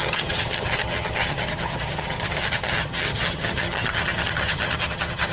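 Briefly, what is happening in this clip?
Shaving brush scrubbing lather into beard stubble: a soft, crackly bristle-on-skin scrubbing made of many fine ticks, over a steady low hum.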